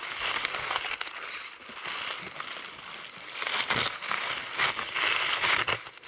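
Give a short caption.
Rustling and crinkling of camping gear being handled, with many scattered clicks and knocks.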